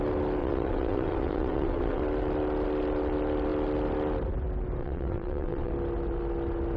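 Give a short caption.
Norton Commando parallel-twin engine and exhaust heard from the saddle at a steady cruise, with wind rumble on the microphone.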